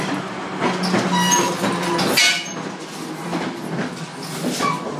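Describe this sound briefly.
Commuter train car heard from inside: a steady low rumble of the running train with wheel clatter, a few thin metallic squeals and a couple of sharp knocks.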